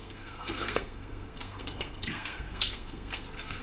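Eating sounds at the table: chewing and mouth sounds, with a metal spoon clinking and scraping on a ceramic plate in scattered small clicks, the sharpest near three seconds in.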